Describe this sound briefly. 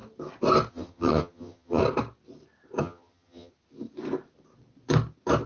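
Fabric scissors snipping through the edges of a quilted fabric pouch, trimming off the excess.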